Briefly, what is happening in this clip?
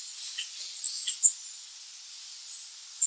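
American robin nestlings begging from the nest, a run of short, thin, high-pitched peeps that come in bunches.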